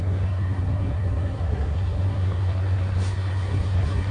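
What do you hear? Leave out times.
Canadian Pacific diesel freight locomotives approaching with a steady low engine rumble.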